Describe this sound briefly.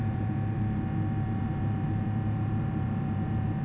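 Steady jet airliner cabin noise from a Boeing 777-300ER in flight: engine and airflow rumble with a deep hum and a steady whining tone on top.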